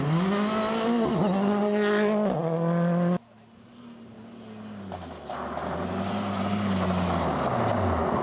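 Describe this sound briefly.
Rally cars driven flat out on gravel stages, one after another. Their engines rev hard and fall back repeatedly through gear changes, over the noise of tyres on loose gravel.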